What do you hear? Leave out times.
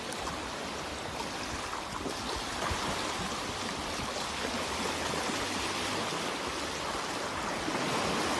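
Steady rush of flowing water with no distinct events, slowly growing a little louder.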